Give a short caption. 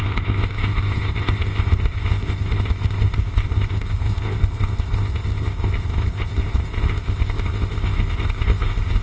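Piper J-3 Cub's engine and propeller running steadily, heard from inside the cockpit as the plane lands and rolls out on a grass strip.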